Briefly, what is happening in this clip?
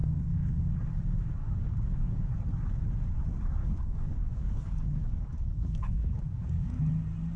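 A car driving on a wet road, heard from inside the cabin: a steady low rumble of engine and tyres.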